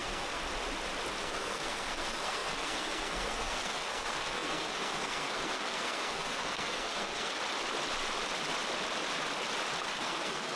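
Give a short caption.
Shallow muddy floodwater running steadily over gravel and debris.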